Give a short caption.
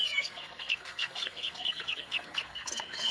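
Lure recording of a grey-cheeked bulbul (cucak jenggot) calling: rapid, harsh chattering trills in phrase after phrase with short gaps, over a steady hiss.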